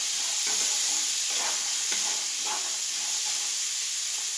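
Soaked black chickpeas sizzling in a little oil in a nonstick frying pan, with a steady hiss, while a wooden spatula stirs and scrapes through them in several strokes during the first three seconds.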